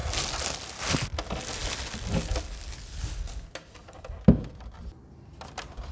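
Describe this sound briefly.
Unboxing handling noise: cardboard box flaps and packing moved about and a plastic desktop air cooler lifted out and turned over in the hands, with irregular rustling and scraping and a few sharp knocks.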